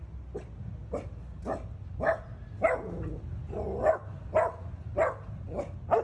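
Dog barking in a string of short, sharp barks about every half second, getting louder partway through.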